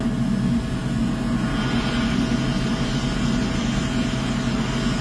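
Steady background hum and hiss with a faint constant tone, with no distinct events.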